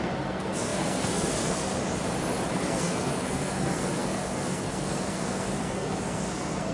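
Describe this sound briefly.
A train passing on nearby tracks.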